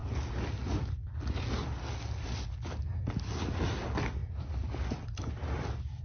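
Rustling and handling noise as a black leather-look jacket with tissue paper in its zips is moved and smoothed out by hand, broken by a few short pauses.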